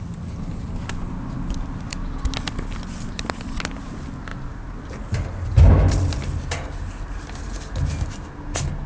Sollefteå, Sverige - Posting a letter
On the World Listening Day of 2012 - 18th july 2012. From a soundwalk in Sollefteå, Sweden. Dropping a letter in the mailbox opposite the beer brewery in Sollefteå, then taking a picture of the same. WLD